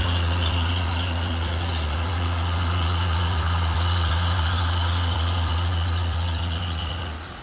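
Overloaded Bedford truck's engine pulling slowly under a heavy load as it passes close by: a steady, deep drone with a faint high whine above it. It drops away sharply about seven and a half seconds in as the truck moves off up the road.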